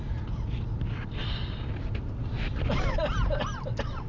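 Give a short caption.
People laughing in bursts inside a moving car, with a steady low road rumble under them.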